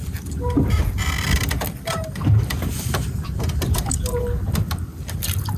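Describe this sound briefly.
Small clicks and taps of a hand fishing line and baited hooks being handled and fed out over a wooden boat's side, over a steady low wind rumble on the microphone.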